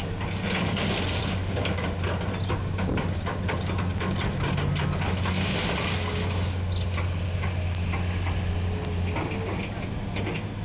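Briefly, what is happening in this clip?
Heavy demolition machine's engine running with a steady low drone, with crunching and clattering of debris as it tears into a building.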